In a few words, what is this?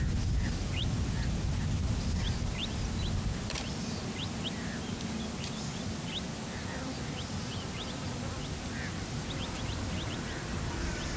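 bird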